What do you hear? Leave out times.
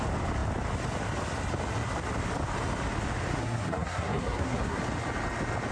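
Motorboat engine running steadily under way, with wind buffeting the microphone and the hiss of the churning wake, all loud and unbroken.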